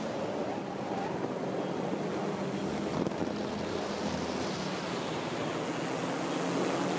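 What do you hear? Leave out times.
Multirotor camera drone's motors and propellers running steadily, heard from the drone's own camera.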